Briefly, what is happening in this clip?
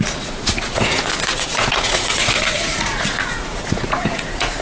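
Paper crinkling and tearing as an invoice stuck to a cardboard box is pulled free, in bursts.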